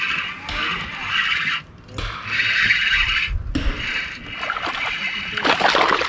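Water splashing as a hooked bass thrashes at the surface beside a kayak, loudest in a short flurry about five and a half seconds in, over a steady hiss.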